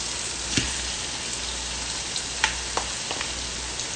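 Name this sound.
frying chicken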